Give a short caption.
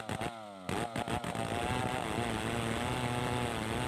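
Stihl 070 two-stroke chainsaw running at high revs, ripping lengthwise along a log; its engine note wavers steadily as the chain bites, with brief dips a few times.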